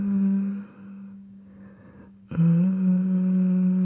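A human voice humming a long, steady 'mm' note that stops about a second in. A second hummed note starts sharply about two and a half seconds in, slides slightly up in pitch and holds to near the end.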